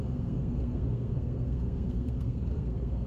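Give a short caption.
Airliner engines and cabin noise heard from inside the cabin while taxiing: a steady low drone.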